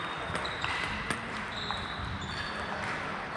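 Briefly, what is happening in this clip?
Scattered sharp clicks of table tennis balls bouncing on tables and floor, with a few short high squeaks over the steady noise of the hall.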